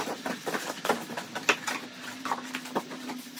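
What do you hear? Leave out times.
Small cardboard boxes being carried, set down and handled.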